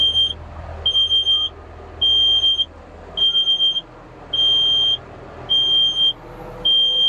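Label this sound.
excavator alarm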